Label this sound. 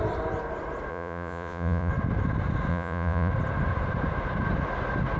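freight train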